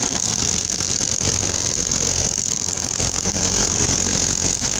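Golf cart driving over a gravel driveway: steady motor and tyre noise on the loose gravel.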